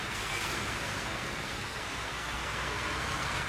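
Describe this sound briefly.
Road traffic of heavy diesel trucks and cars moving slowly, with the steady rumble of truck engines.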